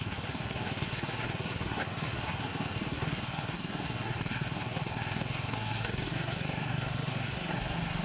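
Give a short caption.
Small engine of a ride-on miniature railway locomotive running steadily as the train carries its passengers along.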